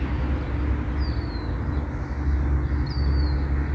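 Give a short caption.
Birds calling.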